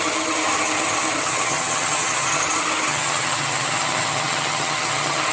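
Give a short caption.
ShapeOko 2 CNC router milling 3 mm aluminium plate with a 3 mm two-flute end mill: the spindle's steady high whine under a dense cutting hiss. A low hum underneath stops and starts again several times as the machine works through its passes.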